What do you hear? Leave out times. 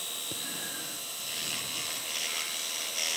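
Arthroscopic 5.5 mm bone-cutter shaver running in the joint with suction attached: a faint, steady high whine over a hiss.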